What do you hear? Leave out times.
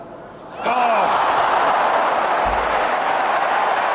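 Tennis rally.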